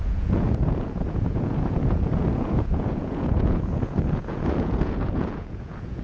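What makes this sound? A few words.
wind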